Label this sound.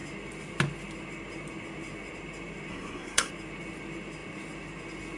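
clicks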